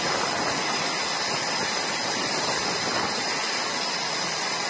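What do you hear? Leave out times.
Jet aircraft engines running on a carrier flight deck: a loud, steady rush of noise with high whining tones held throughout.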